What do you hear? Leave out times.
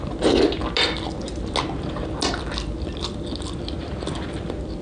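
Close-miked eating of a saucy seafood boil: wet chewing, biting and lip smacking with many scattered sharp clicks.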